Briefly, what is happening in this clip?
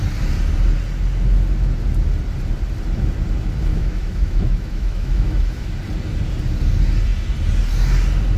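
A car driving: a steady low rumble of road and engine noise.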